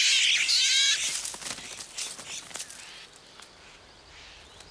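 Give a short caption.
Florida scrub-jays giving harsh, rapidly repeated scolding calls as they attack and drive off an intruding jay from a neighbouring territory.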